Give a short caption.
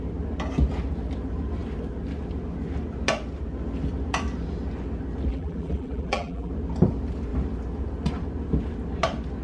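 Wooden spoon stirring and tossing diced chicken and broccoli in a ceramic-coated skillet. About a dozen irregular clacks of the spoon against the pan sound over a steady low background.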